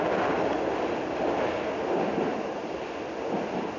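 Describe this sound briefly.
Toei Shinjuku Line subway train running through a tunnel, heard from inside the carriage: a steady rumble of wheels on rail.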